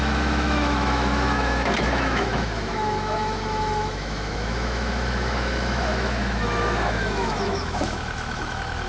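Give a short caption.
Schaeff wheel loader's diesel engine running under load as it pushes and levels soil, its note rising and falling as the bucket works.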